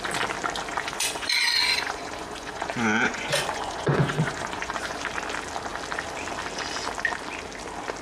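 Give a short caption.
Metal spoon stirring and scraping in a ceramic bowl of hot soup broth, in a few short bursts with a couple of sharp clinks. The broth is being stirred to cool it before tasting.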